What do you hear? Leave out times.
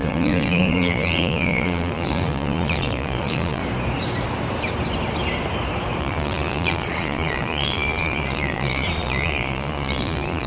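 Small birds chirping and twittering in short, repeated calls over a steady outdoor background hiss.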